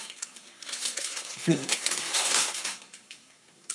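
Paper fast-food bag crinkling and rustling as it is handled with fried onion rings inside, then a crisp crunch near the end as an onion ring is bitten.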